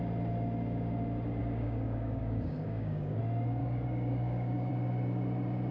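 Engine of a farm vehicle pushing a manure scraper blade through slurry, running steadily, with a brief dip in engine speed about three seconds in as the load changes.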